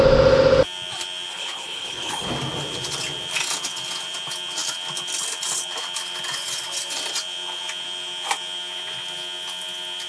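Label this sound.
angle grinder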